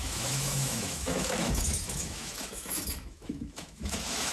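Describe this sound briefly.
Tall cardboard box being pulled off and handled around a boxing heavy bag: irregular rustling, scraping and knocks of cardboard.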